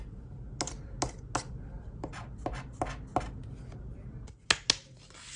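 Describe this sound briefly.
Metal scratcher tool scraping the coating off a paper scratch card in quick, repeated short strokes.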